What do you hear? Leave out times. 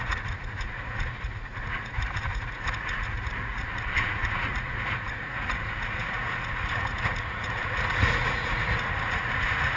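Wind rushing over the microphone of a camera mounted on a moving bicycle, with the low rumble of tyres rolling over cracked asphalt; the rush swells louder a couple of times.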